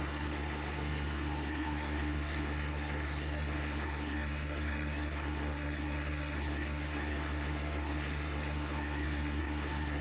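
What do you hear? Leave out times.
Heavy construction machinery running at a constant speed: a loud, steady low drone with a few fixed tones above it, unchanging throughout.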